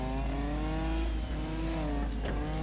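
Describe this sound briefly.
Mini excavator's diesel engine and hydraulic pump working under load.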